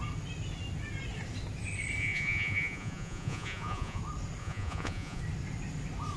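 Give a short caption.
Small birds chirping on and off in short calls.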